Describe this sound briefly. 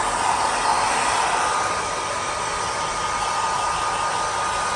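Hand-held hair dryer blowing steadily: a constant rush of air with a steady high whine from its motor.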